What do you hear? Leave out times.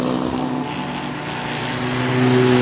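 Small Fiat rally cars, a Fiat 126p and Fiat Seicentos, driving past one after another in convoy back down a hill-climb course after a practice run.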